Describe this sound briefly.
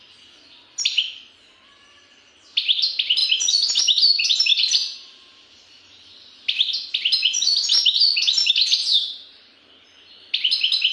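European goldfinch singing.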